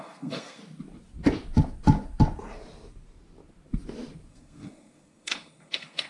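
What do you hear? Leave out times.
Irregular knocks and clunks of the rear wheel and its hardware as the motorcycle wheel is lifted and worked into place.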